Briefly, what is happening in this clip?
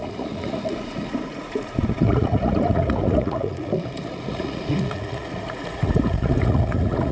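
Underwater sound of a scuba diver breathing.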